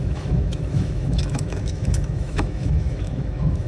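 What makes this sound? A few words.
phone handling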